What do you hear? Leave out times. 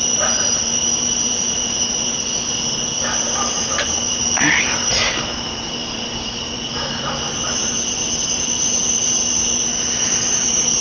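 Night insects, crickets, chirring in a steady continuous chorus.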